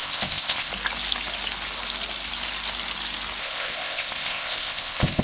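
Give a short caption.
Sliced onions sizzling steadily in hot palm and vegetable oil in a pan while being stirred with a wooden spoon.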